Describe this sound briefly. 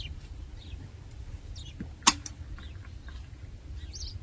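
Small birds chirping in short high calls over a low steady background.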